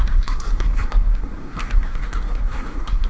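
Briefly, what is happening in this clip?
Typing on a computer keyboard: an irregular run of key clicks over a steady low hum.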